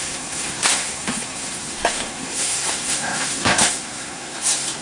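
Handling noise: a handful of short, soft rustles and clicks about a second apart, as fingers turn a small paper silica gel packet.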